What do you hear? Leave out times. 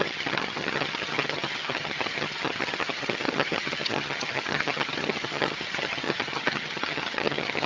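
Heavy rain pouring steadily onto flooded ground and standing water.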